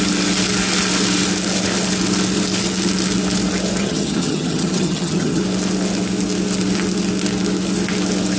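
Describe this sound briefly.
Crepe batter sizzling in hot oil in a frying pan.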